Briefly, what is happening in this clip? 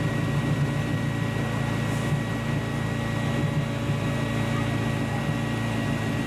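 Hydraulic power unit of a service truck's car-lift platform running steadily under load, a low even hum with a thin constant high whine, as the platform is raised.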